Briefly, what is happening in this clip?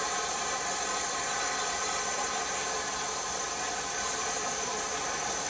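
Bulleid rebuilt West Country class steam locomotive 34028 standing with steam hissing steadily from low down by its cab.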